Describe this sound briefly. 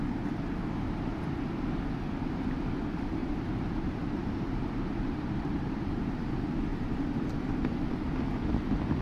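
Steady low rushing roar of a river and waterfall, unbroken throughout.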